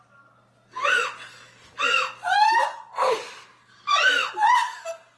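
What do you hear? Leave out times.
Person laughing with high-pitched shrieks, in short bursts separated by pauses.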